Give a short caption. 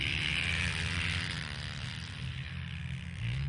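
Ice-racing dirt bikes passing by several times, their engines revving up and down through the gears.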